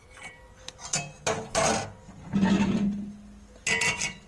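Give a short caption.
A steel spoon scraping and clinking against a metal kadai as hot caramel is stirred.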